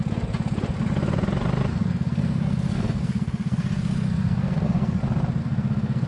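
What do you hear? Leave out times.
Go-kart engine running steadily, recorded close up.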